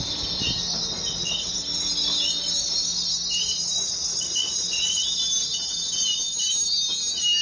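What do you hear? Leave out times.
Amtrak Pacific Surfliner bilevel passenger coaches rolling slowly past, their wheels rumbling on the rails.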